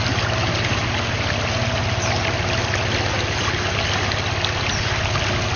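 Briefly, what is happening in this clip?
Steady rushing of a flowing stream, with a few faint high chirps.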